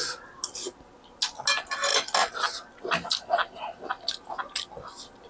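A person chewing a mouthful of stewed pork close to the microphone: a short slurp at the start, then a run of small, irregular wet clicks and smacks.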